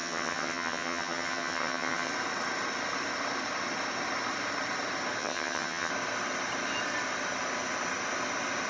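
CNC milling machine cutting a pocket with a two-flute roughing end mill: the spindle runs and the cutter chews through the metal with a steady, even machining noise carrying several steady tones.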